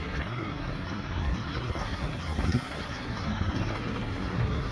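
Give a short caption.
Outdoor ambience: a steady low rumble of wind on the phone's microphone mixed with distant city traffic.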